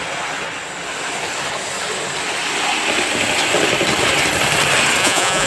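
A model train running on the layout's track, its wheels and motor rattling steadily. It grows louder as the locomotive and its vans draw near and pass close by.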